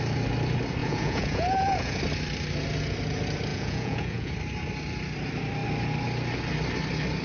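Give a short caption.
Steady road and engine noise of a car on the move, heard from the seat of the open-top car.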